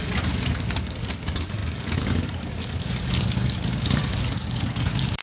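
Several big cruiser motorcycle engines running and idling together in a crowd, a dense, loud rumble. The sound cuts out abruptly near the end.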